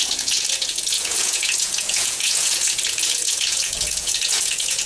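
Tempering spices (cumin seeds and split dal) frying in hot oil in a kadai, with a steady sizzle and fine crackling throughout.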